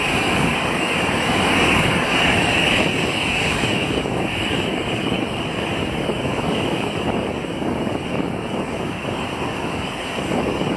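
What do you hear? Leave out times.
Boeing C-17 Globemaster III on final approach.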